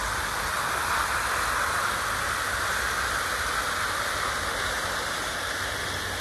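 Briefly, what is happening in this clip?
OO gauge model train running along an outdoor garden track.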